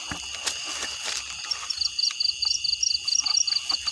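Night chorus of frogs and insects: a steady high insect trill throughout, joined about halfway in by a rapid run of short, high calls, several a second. A few faint clicks are heard along with it.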